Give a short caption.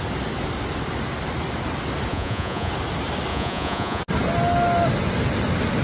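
Steady rush of falling water from a large waterfall and its rocky stream.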